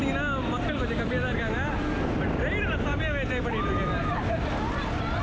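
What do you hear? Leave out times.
Riders screaming on a spinning, tilting bowl amusement ride, long rising-and-falling shrieks one after another over the steady rumble of the ride's machinery.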